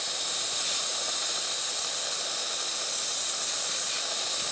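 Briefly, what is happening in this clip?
Dry ice blasting machine running at maximum power through its concentrated nozzle: a steady, loud hiss of compressed air and dry ice pellets blasting a rusty steel flywheel, knocking off its flaking surface rust.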